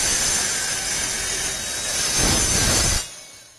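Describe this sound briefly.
Handheld circular saw running at full speed with a high whine as its blade cuts into a coconut's shell.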